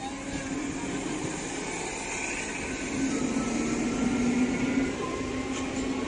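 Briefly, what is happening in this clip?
Eastern Railway EMU electric local train passing close by at a level crossing.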